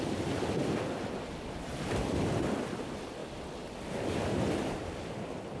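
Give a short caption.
Ocean surf breaking on a beach.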